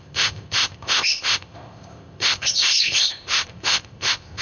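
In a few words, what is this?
spray bottle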